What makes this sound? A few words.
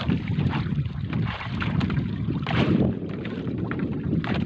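wind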